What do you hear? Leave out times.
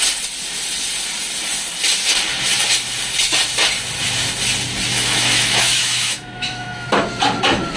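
Oxy-fuel cutting torch hissing steadily as it cuts through steel floor framing, with a few sharp pops.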